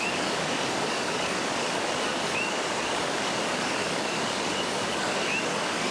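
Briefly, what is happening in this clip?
Rain-swollen river rushing over rocks, a steady loud rush of water. Many short, high chirps repeat over it.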